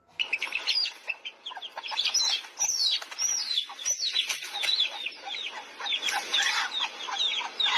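A hen squawking loudly in a rapid, unbroken string of short arching calls, starting about half a second in.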